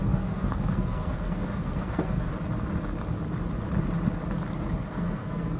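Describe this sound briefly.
A steady low motor hum over a constant rumble.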